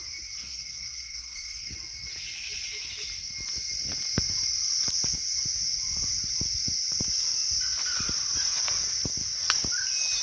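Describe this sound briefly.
Steady high-pitched drone of forest insects.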